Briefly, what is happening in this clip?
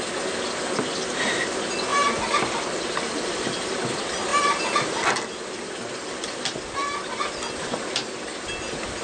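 Honeybee colony humming steadily around its opened comb, with a hen clucking again and again in the background and a few knocks from handling.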